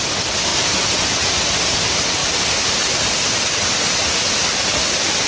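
Steady rushing noise, even and unbroken, spread from deep rumble to high hiss.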